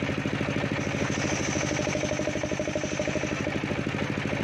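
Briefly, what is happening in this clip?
Circular saw bench running steadily while boards of waru wood are fed through the blade.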